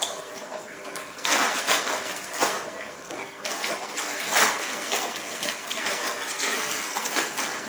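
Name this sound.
kitchen handling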